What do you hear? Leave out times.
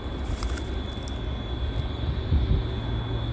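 Low, steady rumble of an approaching CSX freight train led by a GE ES44AH diesel locomotive, still far off.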